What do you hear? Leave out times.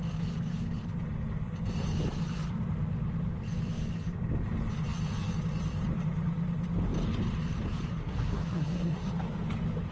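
Outboard motor running steadily at low speed.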